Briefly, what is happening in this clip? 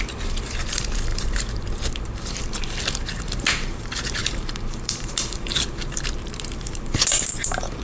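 Clear slime studded with small plastic beads squeezed, stretched and torn apart by hand over a stainless steel bowl: a run of sticky crackles and clicks. It starts softly.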